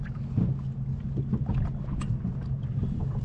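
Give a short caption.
A boat's motor running steadily with a low hum, with scattered light knocks and clicks.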